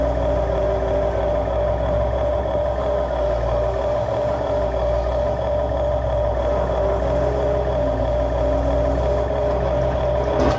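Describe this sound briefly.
Radio-controlled toy excavators running with a steady whine as they dig, the pitch shifting as their arms and buckets move.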